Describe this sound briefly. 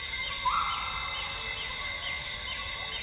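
Northern Grey Gibbons singing.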